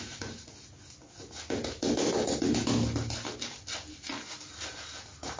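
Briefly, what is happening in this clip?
Badger-hair shaving brush building lather on a face with quick, quiet rubbing strokes.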